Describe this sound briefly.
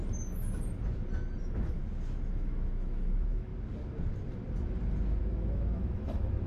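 City bus in motion, heard from inside: a steady low rumble of engine and road noise.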